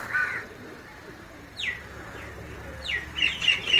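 A bird calling overhead: two quick high calls that drop steeply in pitch, one about two seconds in and one about three seconds in, then a fast run of short chirps near the end.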